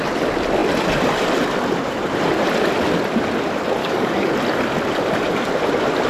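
Fast river water rushing through a shallow rapid, heard close up from mid-stream: a steady rush.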